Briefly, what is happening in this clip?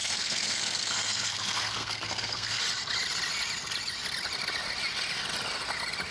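Spin Master All-Terrain Batmobile RC monster truck's electric motors whining steadily as it drives through shallow puddles and slush, swelling louder a couple of times as it speeds up.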